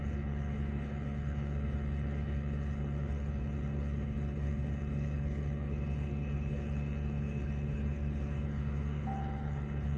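Steady in-flight cabin noise of an Airbus A320: a constant low drone of the engines and rushing air, with several steady hums in it. A short faint single tone sounds about eight and a half seconds in.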